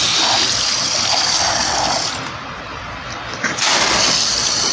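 Water running from a garden hose spray nozzle, trickling and splashing onto a plastic tarp, with one sharp click a little under four seconds in.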